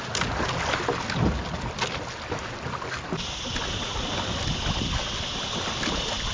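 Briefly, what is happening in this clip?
Wind and sea water around a small outrigger boat, with scattered light clicks and knocks of fishing line and bait being handled on board.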